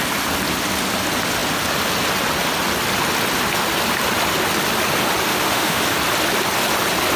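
Small woodland stream rushing over rocks and pouring down a short cascade into a foaming pool: a steady rush of water.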